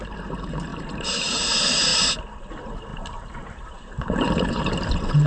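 Scuba regulator breathing underwater. About a second in comes one sharp, high hiss of an inhale lasting about a second, and near the end a lower burbling exhale of bubbles.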